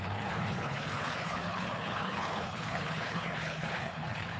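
Several demolition derby cars' engines running hard together in a loud, steady drone.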